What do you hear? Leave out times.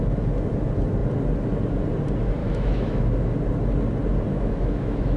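A car driving at road speed: a steady drone of engine and tyre noise.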